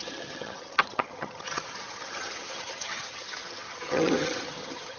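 Harvested elephant garlic plants being handled in a loader bucket: leaves rustling and a few light clicks and knocks. A brief louder low hum comes about four seconds in.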